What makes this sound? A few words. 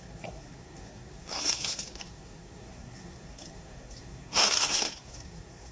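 plastic bag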